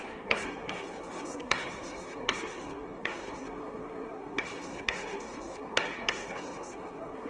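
Chalk writing on a blackboard: faint, sharp taps and short scratches at irregular intervals as letters are formed by hand.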